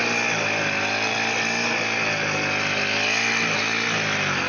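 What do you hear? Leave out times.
Brush cutter engine running fast with its nylon-line trimmer head cutting grass.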